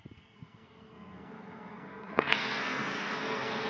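A vehicle engine running, growing louder through the first half and then jumping sharply in level about two and a half seconds in, after which it holds a steady hum.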